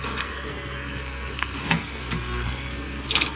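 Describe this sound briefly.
JCB 3DX backhoe loader's diesel engine running steadily under load as the backhoe digs and loads soil into a trolley, with a few short sharp knocks.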